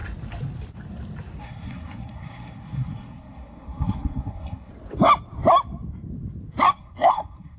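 Miniature schnauzer barking: two short barks in quick succession about four and a half seconds in, then two more about a second later.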